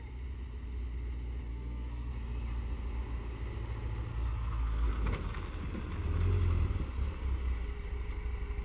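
Porsche 914's air-cooled 1911 cc Type 4 flat-four engine running as the car drives up. It grows louder as it comes close, loudest about six and a half seconds in, then runs lower and steadier as the car slows and pulls in beside the listener.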